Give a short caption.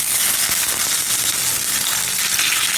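Pieces of turmeric-coated hilsa fish shallow-frying in hot oil in a pan: a steady sizzle full of small crackles, with a spatula now and then scraping the pan as the pieces are turned.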